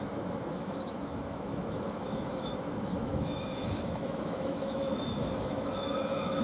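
ÖBB class 4024 Talent electric multiple unit running past on the station tracks. High-pitched wheel squeal sets in about three and a half seconds in.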